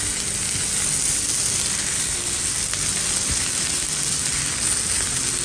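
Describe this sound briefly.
Mashed green banana and chopped boiled egg sizzling in a frying pan as it is stirred with a spatula.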